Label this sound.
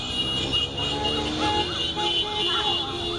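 motorcycles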